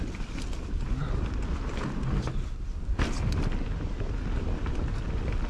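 Enduro mountain bike descending a dirt trail at speed: wind buffeting the handlebar camera's microphone over the rumble of tyres on dirt and the bike rattling, with scattered clicks and one sharp knock about three seconds in.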